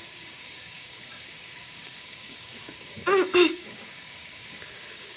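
Steady background hiss, broken about three seconds in by a brief two-part hum from a woman's voice.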